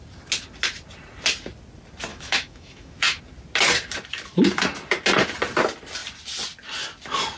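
Stiff paper note card crinkling and rustling in short, scattered crackles as it is unfolded and handled, busiest around the middle.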